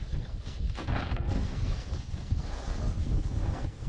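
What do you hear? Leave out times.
Wind buffeting the microphone over a snowboard carving on packed snow, with long hissing scrapes as the board slides; one of them comes as the board slides across a tube feature. The sound cuts off suddenly a couple of times.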